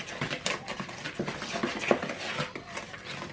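Wooden spoon stirring thick chocolate brownie batter in a plastic bowl, in quick, uneven strokes as the cocoa powder is mixed in.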